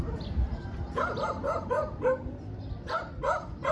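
A dog barking in quick short barks, a run of about five starting about a second in and another run of about four near the end.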